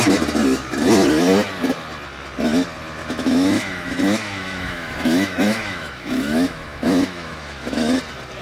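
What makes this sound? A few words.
dirt bike engine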